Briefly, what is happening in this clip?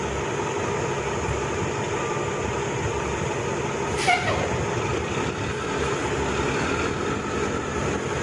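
New York City Transit bus engine running steadily as the bus pulls away.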